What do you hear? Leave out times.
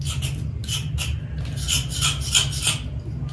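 A blade scraping along a thin bamboo kite spine, shaving it thinner in many short, repeated strokes with brief pauses.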